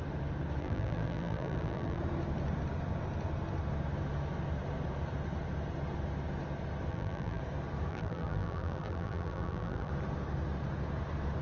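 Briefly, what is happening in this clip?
Inside the cab of a 2008 Western Star truck on the move: a steady diesel engine drone over road rumble.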